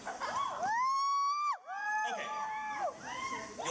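Audience of young fans screaming: one long shrill scream about a second in that cuts off sharply, then several high screams overlapping over general crowd noise.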